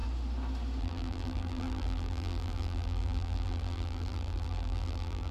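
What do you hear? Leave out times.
Diesel engine of a BOMAG single-drum road roller running steadily as it rolls over a dirt road, with a strong, constant low drone.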